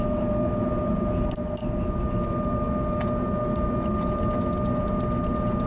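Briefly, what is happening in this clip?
Light metallic clinks of pipe-coupling bolts and nuts being handled and fitted by hand.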